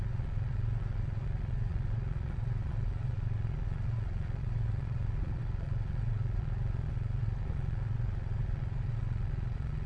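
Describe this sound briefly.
A fishing boat's engine running loudly at a steady, unchanging speed, with a constant low hum.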